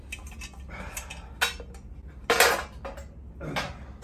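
Loose chrome motorcycle parts clinking and clattering as they are handled and set down, a series of sharp metal knocks with the loudest clatter a little past halfway.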